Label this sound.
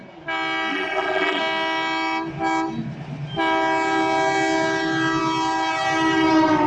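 train horn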